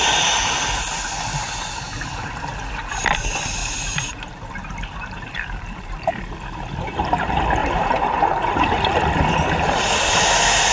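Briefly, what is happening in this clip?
Scuba diver's regulator breathing underwater: hissing inhalations and gurgling rushes of exhaled bubbles, coming and going in slow breaths.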